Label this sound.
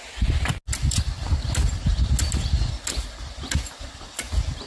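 machete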